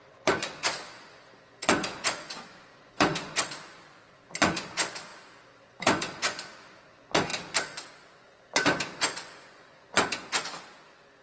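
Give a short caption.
1965 Bliss 22-ton OBI punch press.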